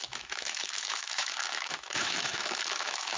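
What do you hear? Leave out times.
Thin plastic parts bags crinkling and rustling as they are handled and torn open. Small hard plastic Lego Technic pieces rattle out onto the table. A few scattered clicks come first.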